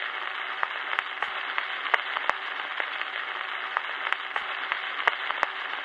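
Radio-style static: a steady, thin hiss with irregular sharp crackles and clicks scattered through it.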